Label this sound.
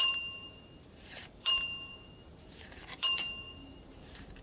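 card pack wrapper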